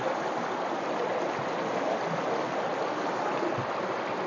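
Shallow mountain stream rushing over stones: a steady, even wash of water.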